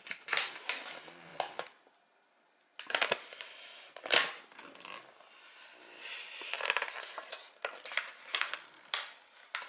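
A paper bag crinkling and rustling as hands unfold it and pull it open. The crackling comes in irregular bursts with sharp crackles, with a pause of about a second one and a half seconds in.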